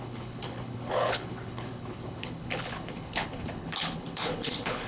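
Scattered sharp clicks and taps, the loudest few coming about four to five seconds in.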